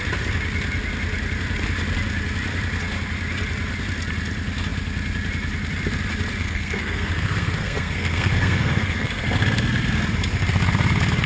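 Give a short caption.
Quad ATV engine running at low speed while riding along a gravel trail, a steady low drone that rises and falls a little in level.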